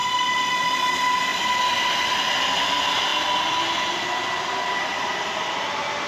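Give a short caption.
CSR-built three-car metro train pulling out of the station.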